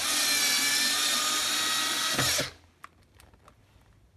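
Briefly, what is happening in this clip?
Dremel cordless electric screwdriver driving in screws.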